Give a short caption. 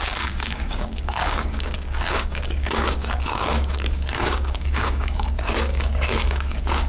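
Close-miked chewing of a croquant choux pastry (크로칸슈) with a crisp cookie crust and custard filling, its crust crunching and crackling throughout.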